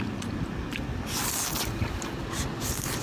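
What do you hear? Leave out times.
Close-up eating sounds as spicy oysters are bitten off a wooden skewer and chewed: scattered wet clicks and a few short sucking, slurping hisses, over a faint steady low hum.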